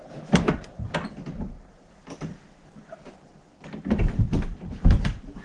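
An old wooden door, jammed in its frame, is being worked from inside: its latch handle clicks and the door knocks and thuds against the frame in a string of sharp knocks, with a quieter stretch in the middle and a cluster of knocks near the end. The door is swollen and stuck and does not open.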